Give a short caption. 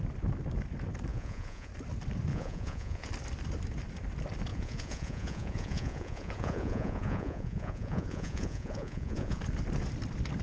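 Mountain bike descending a loose, rocky trail: tyres crunching and clattering over the stones and the bike rattling without pause, over a steady low rumble of wind on the microphone.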